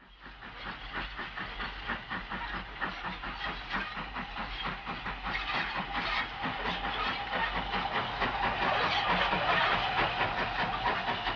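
Steam train running past: a fast, even rhythm of chuffs with steam hiss. It fades in at the start and grows gradually louder.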